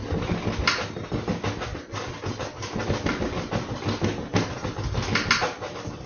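Cloth rag rubbing and wiping across a wet oil-painted canvas in short, irregular scrubbing strokes.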